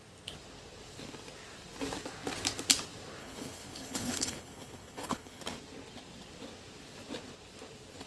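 Irregular clicks and crackles of Pringles potato crisps in their cardboard can as a hand reaches in for more, with a sharp snap about two and a half seconds in.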